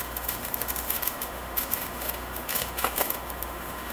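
Foil trading-card pack wrapper crinkling and tearing as it is opened by hand, a run of small crackles and ticks, with a steady electrical hum underneath.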